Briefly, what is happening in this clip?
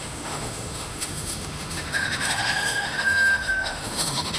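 Thin, high-pitched animal calls.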